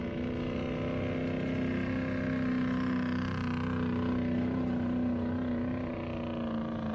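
Stock Ford Super Duty diesel pickup engine held at high, steady revs under full load while pulling a weight-transfer sled, its pitch dropping slightly near the end as the load builds.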